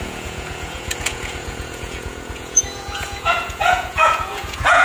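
A motorbike engine idling with a steady low pulse, and a run of short barks from a little past halfway to the end.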